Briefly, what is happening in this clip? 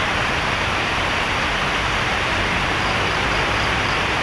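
Steady, even rushing noise that does not change throughout.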